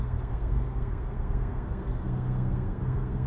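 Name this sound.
drone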